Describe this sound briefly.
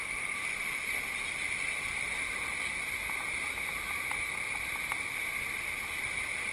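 Steady rush of water streaming over a sheet-wave ride (a FlowRider-type standing wave), unchanging throughout.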